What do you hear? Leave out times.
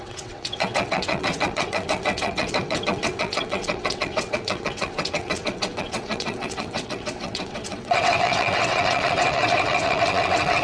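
Metal lathe running while its cutter turns a white oak workpiece.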